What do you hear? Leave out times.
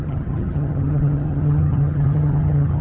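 Steady low rumble of a moving vehicle, with a faint low hum that comes and goes.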